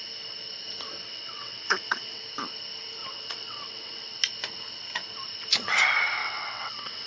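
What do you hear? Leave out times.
Crickets chirring steadily, heard as a continuous high ringing, with scattered sharp clicks and knocks on top.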